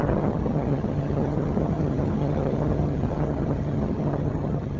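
Wind rushing steadily over a phone's microphone from a moving vehicle, with the vehicle's road noise underneath.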